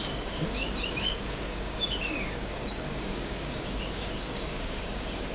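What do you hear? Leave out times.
European pied flycatcher singing faintly.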